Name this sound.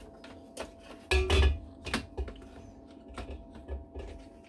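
rubbing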